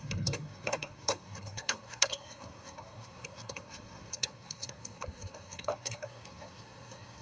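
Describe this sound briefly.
Hand screwdriver backing screws out of a flat-screen TV's plastic back cover, the tool and loose screws clicking and rattling against the plastic.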